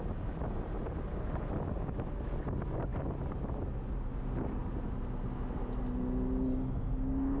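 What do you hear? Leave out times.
Ferrari SF90 Spider's twin-turbo V8 heard from inside the cockpit on track.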